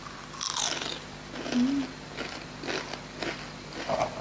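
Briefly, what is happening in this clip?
A person biting into a crunchy Doritos tortilla chip.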